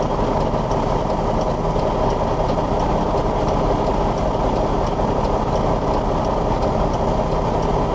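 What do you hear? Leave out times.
Semi-truck diesel engine idling steadily, a low even drone heard from inside the cab.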